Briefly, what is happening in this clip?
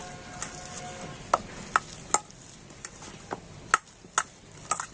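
Hands kneading and punching down risen, oiled dough in a stainless steel bowl to press the air out: irregular soft squelches and slaps of the dough.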